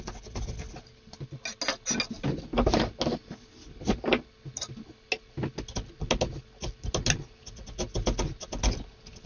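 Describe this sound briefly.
Steel chisel paring thin shavings from the inside of a wooden plane body, in a series of short, irregular scraping strokes and clicks, over a faint steady hum.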